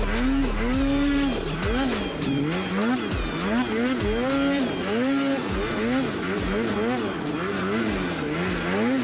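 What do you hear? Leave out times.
Mountain snowmobile engine revving up and down over and over as the throttle is worked through deep powder among trees, with a few longer stretches held at steady revs.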